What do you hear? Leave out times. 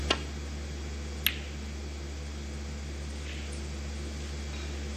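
Snooker balls clicking.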